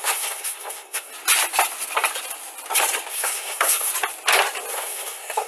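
Pages of a paper model-kit instruction booklet being turned and flipped, a run of crisp rustles and flaps with louder flicks about one and a half, three and four and a half seconds in.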